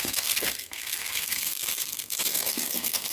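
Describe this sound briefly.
Sheet of holographic transfer foil crinkling and crackling in fits and starts as it is handled and pressed onto the sticky artwork.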